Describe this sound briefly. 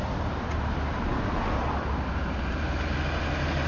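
Heavy diesel tow trucks running in road traffic.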